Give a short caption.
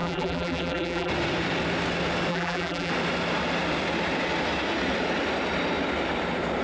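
Freight train of open box wagons hauled by a locomotive passing along the tracks.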